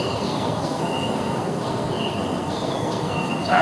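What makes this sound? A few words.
animal call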